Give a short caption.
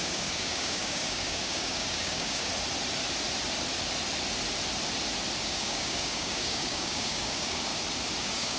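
A waterfall in heavy flow, swollen brown water rushing steadily over wide rock steps.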